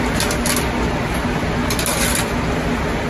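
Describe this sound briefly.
Steady low rumble and hum of kitchen noise, with a few short clicks and clinks.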